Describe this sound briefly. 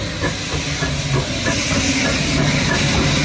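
Small steam tank locomotive running slowly past along a platform hauling coaches, hissing steam from its cylinders.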